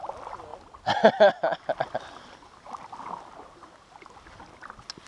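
Double-bladed kayak paddle stroking through calm river water, with a brief burst of a voice about half a second in.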